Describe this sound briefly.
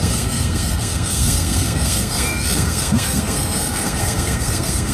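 Steady low rumbling noise on the microphone, like wind or handling noise.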